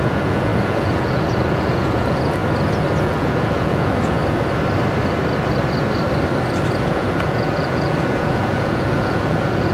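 Steady low drone of a 45-ton electric locomotive running slowly through the rail yard, with no separate clanks or bangs. A faint high chirping pulses over it.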